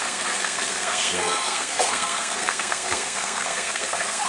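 Melted margarine sizzling in a hot saucepan with a heap of flour just added, as a roux starts to cook, with a couple of light knocks.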